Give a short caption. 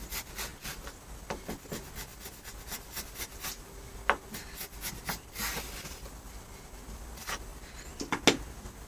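Small brass hand plane worked in short strokes along a pine board, the blade scraping and shaving the wood, with a sharp knock now and then.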